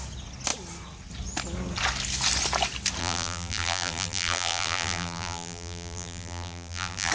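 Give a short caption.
Shallow muddy water sloshing and splashing irregularly as a person wades through it and gropes in it by hand, over a steady low rumble.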